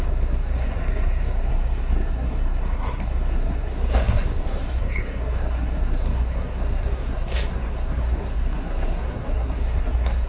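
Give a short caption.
Interior running sound of a JR 115 series electric train: a steady low rumble from the carriage with scattered clicks and knocks.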